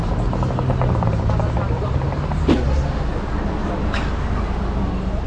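Shisha water base bubbling as smoke is drawn through it: a steady low gurgle with many small quick pops, strongest from about a second and a half to two seconds in.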